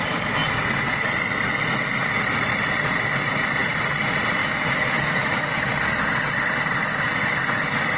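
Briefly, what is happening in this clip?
Brazing torch flame hissing steadily and loudly as it heats a refrigerant tube joint.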